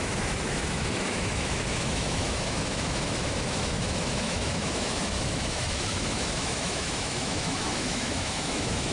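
Murchison Falls on the Nile in flood: a large waterfall's heavy, unbroken rush of water pouring through the gorge, loud and steady throughout.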